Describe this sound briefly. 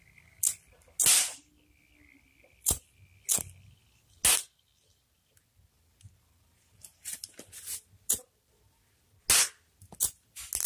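Bubbles of oxyhydrogen (HHO) gas from an electrolysis generator are lit with a lighter, each going off with a sharp, loud pop like a cap gun.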